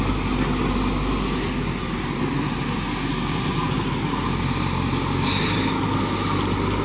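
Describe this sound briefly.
JCB 4DX backhoe loader's diesel engine running steadily as the machine drives over gravel.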